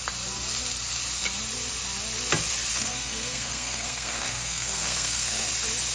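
Sliced mushrooms and broccoli sizzling and frying in a hot nonstick frying pan, a steady hiss that grows a little louder about four and a half seconds in. A sharp knock comes about two and a half seconds in, with lighter clicks before it.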